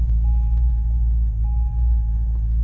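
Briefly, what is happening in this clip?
Chevrolet Corvette C6 V8 engine starting.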